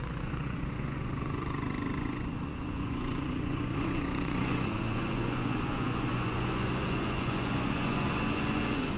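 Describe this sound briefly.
Motorcycle engine heard from the rider's seat while riding. The engine note climbs as it pulls through the gears.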